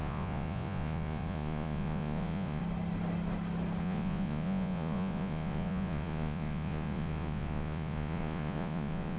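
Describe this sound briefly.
Yamaha MT-07's parallel-twin engine running at a steady cruise through an Akrapovic exhaust, with an even, unchanging engine note.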